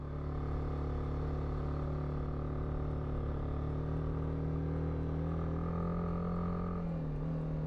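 BMW G310GS's 313 cc single-cylinder engine pulling the motorcycle up a steep street. The engine note climbs gradually, then dips about seven seconds in.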